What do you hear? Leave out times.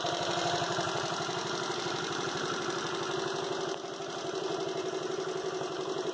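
1967 Honda Z50M mini bike's small single-cylinder four-stroke engine idling steadily on its stand, a fast even putter.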